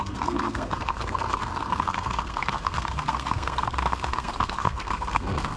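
Horses' hooves clip-clopping as a group of ridden horses moves along, many hoofbeats overlapping in a quick, steady patter.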